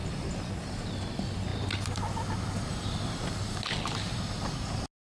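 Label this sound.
softball catch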